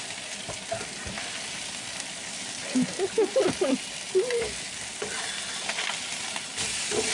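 Lionfish fillets sizzling as they fry in butter in a pan, with a fork tapping and scraping against the pan as they are turned, loudest between about two and a half and four and a half seconds in.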